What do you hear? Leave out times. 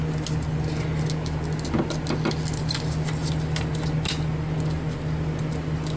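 Light handling of craft supplies on a tabletop: small scattered clicks and taps.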